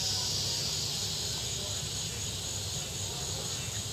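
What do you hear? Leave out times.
Steady chorus of insects, a continuous high buzz.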